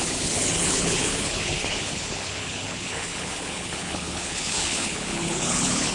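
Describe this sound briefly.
Heavy rain falling on a flooded street, a steady hiss, with vehicles passing through the standing water.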